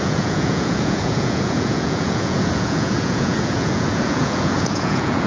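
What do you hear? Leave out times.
Waterfall rushing steadily, an even noise with no breaks or changes.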